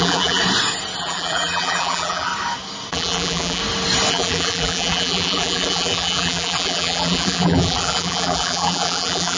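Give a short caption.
A large bandsaw runs and cuts through tree logs: the hissing rasp of the blade in the wood comes and goes with each cut, over the machine's steady hum.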